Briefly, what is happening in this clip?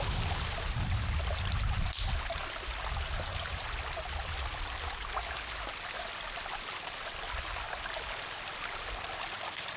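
Shallow rocky stream running steadily, with scattered small splashes and clicks as hands wash vegetables and pour water at the water's edge.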